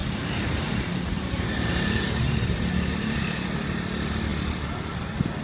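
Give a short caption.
City traffic.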